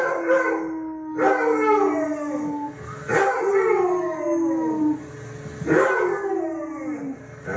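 A dog howling on a television: a series of long howls, a new one about every two seconds, each sliding slowly down in pitch.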